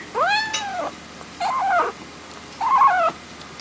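Kitten giving three short high cries while crouched over a chicken bone. The first rises and falls, and the last two waver in pitch like a growling meow. It is a defensive warning over its food.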